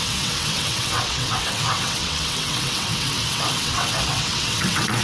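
Cream and boletus mushroom sauce simmering in a frying pan, a steady hiss, with a few light taps of a wooden spatula as it is stirred.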